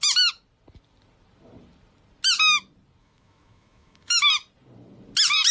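Four short bursts of high-pitched squeaks, each a quick run of two or three chirping notes, with near quiet between bursts; the last burst is the longest.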